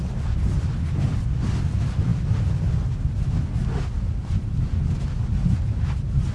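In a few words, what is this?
wind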